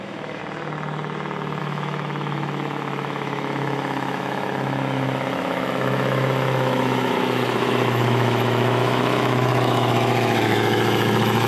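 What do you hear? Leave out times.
Scania 143M 500 truck's V8 diesel engine running flat out under heavy load as it drags a pulling sled down the track, growing steadily louder.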